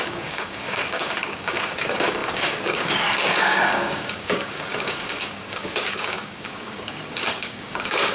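Pliers and a plastic release collar clicking and scraping against a fuel-line quick-connect coupling on a fuel rail, in small scattered ticks with a brief rustle partway through. Near the end comes a cluster of sharper clicks as the coupling's internal spring clips release and the line lets go.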